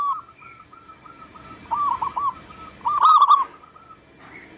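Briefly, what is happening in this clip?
Zebra dove cooing.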